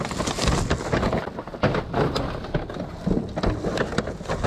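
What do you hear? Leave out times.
Plastic trash bags and packaging rustling and crinkling as discarded goods are rummaged through, with irregular knocks and clatter of items being handled.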